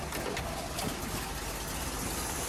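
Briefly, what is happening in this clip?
Pontiac SD-455 Super Duty V8 in a 1973 Trans Am idling steadily.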